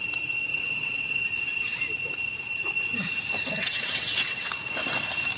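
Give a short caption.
Outdoor ambience: a steady high insect drone throughout.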